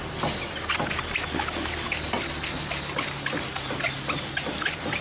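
Foam applicator pad rubbing scratch-remover compound into a car door's paint, making a quick irregular run of light squeaks and taps.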